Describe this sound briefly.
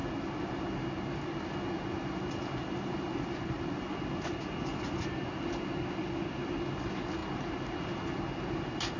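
Steady in-flight cabin noise of a Boeing 737-900ER at altitude, heard from inside the cabin: an even rumble of airflow and CFM56-7B turbofan drone, with a faint steady high whine.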